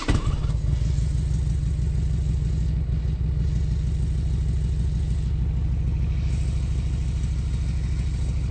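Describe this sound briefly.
A 2004 Harley-Davidson Road King Custom's carbureted Twin Cam 88 V-twin fires up through aftermarket true-dual exhaust pipes, with the carburetor jetted to suit them.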